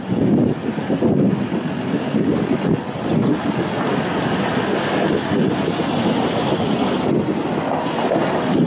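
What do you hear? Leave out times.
Rumble of a vehicle driving slowly over a rough unpaved street, heard from inside the cabin, with the engine running and the body and suspension rattling and knocking over the bumps.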